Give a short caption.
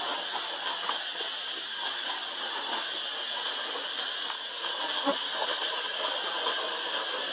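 Steady high-pitched insect drone in forest, with scattered short rustles and clicks from dry leaves.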